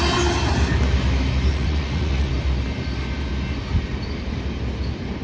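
Rumble of a freight train's covered hopper cars rolling away on the rails, fading steadily as the end of the train recedes; a wheel squeal dies out within the first half second.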